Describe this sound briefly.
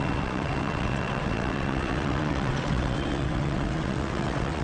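Coach engine and road noise from inside the moving bus.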